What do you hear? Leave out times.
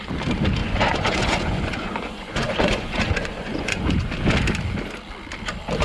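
Mountain bike riding fast down a loose gravel trail: tyres crunching over stones, with the frame and chain rattling over bumps and wind rumbling on the microphone.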